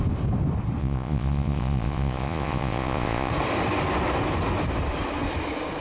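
Ichibata Electric Railway 3000 series two-car electric train (ex-Nankai 21000 series) passing close by, its wheels running over the rails. The sound is loudest about three and a half seconds in as the cars go past, then eases off.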